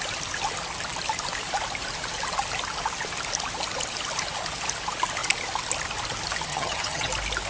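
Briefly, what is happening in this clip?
Hot spring water trickling steadily into a rock-lined bath, with many small drip and splash ticks over the flow.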